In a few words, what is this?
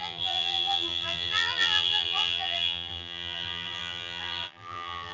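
vehicle horn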